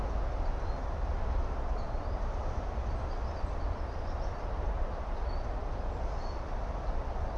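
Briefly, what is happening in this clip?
Low, steady rumble of distant engine noise.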